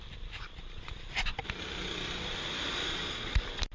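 Wind buffeting an action camera and tyre noise on asphalt from a bicycle ridden along a highway, a steady rushing haze. Two sharp knocks come near the end.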